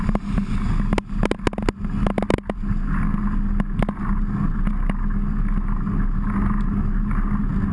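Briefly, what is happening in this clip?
Mountain bike riding noise picked up by a camera mounted on the bike: a steady loud rumble of wind and road vibration, with scattered sharp knocks.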